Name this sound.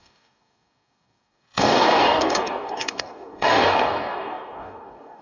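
gunshot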